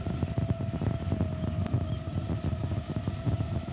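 FPV quadcopter drone in flight, its motors giving a steady high whine that wavers slightly in pitch, under heavy gusty wind buffeting on the microphone.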